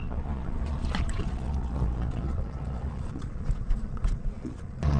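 Steady low rumble aboard a boat at sea, with a few light clicks and knocks, louder in the last half-second.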